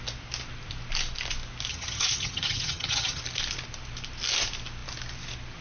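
Foil wrapper of a Bowman Draft Jumbo baseball card pack being torn open and crinkled by hand: an irregular run of crackly rips, the loudest a little before four and a half seconds in. A steady low hum lies underneath.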